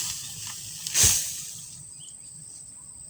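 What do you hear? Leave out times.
Dry grass and brush rustling and crackling as it is pulled up and thrown aside by hand, with a few sharp clicks.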